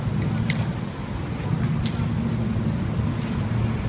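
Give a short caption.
City street traffic.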